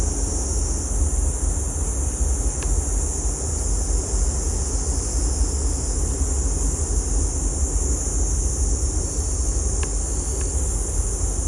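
Seaside outdoor ambience: a steady low wind rumble on the microphone under a constant high drone of insects, with a few faint clicks about two seconds in and again near the end.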